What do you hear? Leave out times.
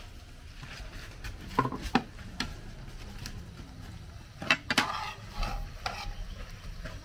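Plantain-dough snacks sizzling in oil in an aluminium frying pan, while a metal spatula and fork clink and scrape against the pan as they are turned.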